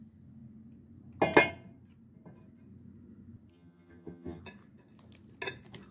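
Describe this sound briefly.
Occasional clinks and knocks against a steel bowl and a ceramic plate as marinade-coated chicken pieces are handled and turned by hand.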